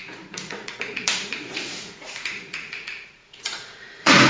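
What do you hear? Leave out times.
Hands working a hot glue gun and cotton fabric on a table: a run of small clicks, taps and rustles.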